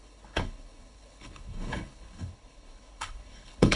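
Hands handling a 3D-printed PLA display case: a few light clicks and soft taps, then a louder knock near the end as the case is set down on a cutting mat.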